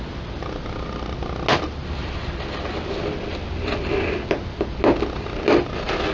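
Scalpel blade slitting the packing tape along the seam of a cardboard box: soft scraping and rasping, with three sharp clicks, two of them close together near the end.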